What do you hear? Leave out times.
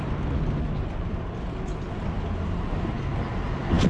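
Street traffic noise.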